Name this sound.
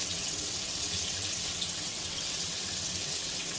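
frying food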